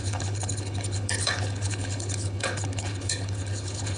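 Metal wire whisk beating thick béchamel sauce in a stainless steel saucepan to break up its lumps: a continuous stirring scrape with a few sharp clinks as the whisk strikes the pan, over a low steady hum.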